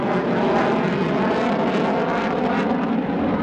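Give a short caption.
Lockheed Martin F-22 Raptor's twin jet engines running in afterburner during a low, manoeuvring display pass: a loud, continuous rushing jet noise that wavers and sweeps in pitch as the aircraft turns overhead.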